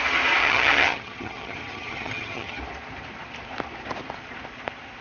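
Water splashing and churning in a sump pit, stopping abruptly about a second in, followed by scattered drips.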